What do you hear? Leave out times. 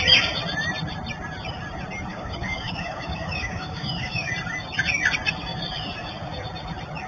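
Songbirds singing: northern cardinals, Carolina wrens and an American robin, many short chirps and down-slurred whistles overlapping, over a faint low hum.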